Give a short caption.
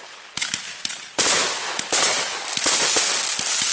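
Consumer 1.4G aerial fireworks going off in rapid volleys of sharp bangs and pops, with dense crackling.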